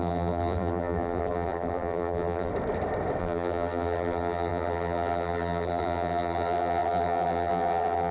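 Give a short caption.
Go-kart engine heard from on board the kart while lapping, its note rising and falling with speed.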